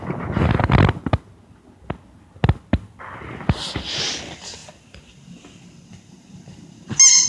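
Two-month-old Dalmatian puppy at rough play: scuffling and a few sharp clicks, then near the end one short, loud, high squeak.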